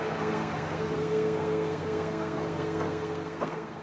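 Diesel engine of a Caterpillar earthmover running steadily at a constant pitch, easing slightly near the end.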